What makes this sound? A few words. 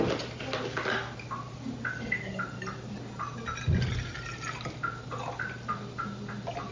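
pouring liquid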